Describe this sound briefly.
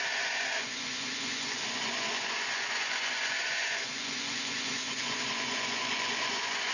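Angle grinder running with a steady whine as its disc cuts a bar of hardened high-speed steel.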